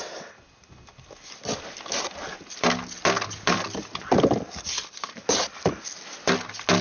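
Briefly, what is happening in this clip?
Thread seal tape being pulled off its roll and wrapped around the threads of a metal pipe nipple.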